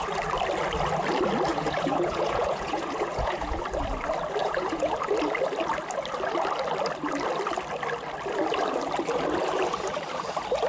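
River water lapping and gurgling close by in a steady, irregular babble.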